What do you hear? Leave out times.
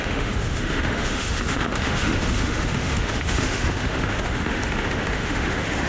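Mountain bike riding fast down a gravel and rocky forest track: tyres crunching and rattling over stones.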